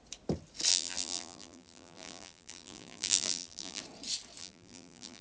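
Clear adhesive tape being pulled off the roll and torn by hand, a few short scratchy bursts, the loudest about three seconds in.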